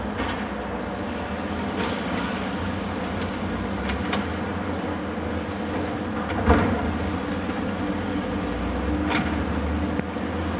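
Heavy diesel demolition machinery, excavators and a tracked mobile crusher, running steadily with a low engine drone. Sharp clanks break in about five times, the loudest about two-thirds of the way through.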